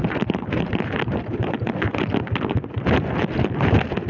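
Wind buffeting the microphone on a moving motorcycle, an old Yamaha Vega, going down a steep descent, with its engine running under the noise and frequent short knocks from the rough road.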